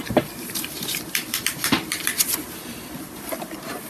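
Light clicks and ticks of tools and small metal valve parts being handled on an engine cylinder head, with a quick run of ticks in the middle and one more near the end.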